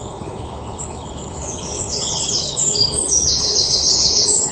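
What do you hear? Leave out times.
Birds chirping through most of the stretch over faint stirring and clinking of almonds and oats dry-roasting in a frying pan.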